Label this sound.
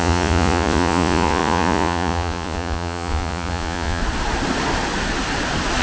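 sea waves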